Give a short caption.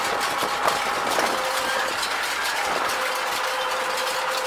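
Tractor engine and CLAAS 46 round baler running together in a steady mechanical din as the baler works.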